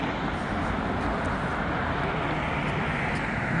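Jet airliner climbing after takeoff, heard as a steady, even rushing noise.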